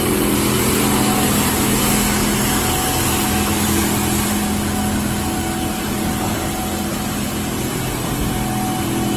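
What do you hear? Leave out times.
D&S Quicksilver in-bay automatic car wash running: a steady machine hum from its pumps and motors, with the hiss of water spraying over a pickup truck.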